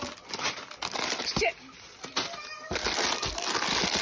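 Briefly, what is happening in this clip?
Plastic snack packets crinkling and rustling in a cardboard box as they are handled.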